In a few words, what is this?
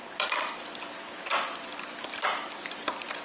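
spoon stirring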